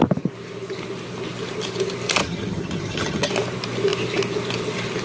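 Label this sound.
plastic packaging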